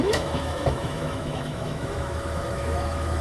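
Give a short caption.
Candy scoop vending machine's electric motor running steadily as the metal scoop travels over the lollipops.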